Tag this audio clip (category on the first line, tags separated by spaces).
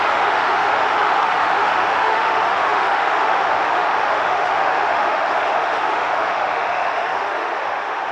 Soundscapes > Other
Football Goal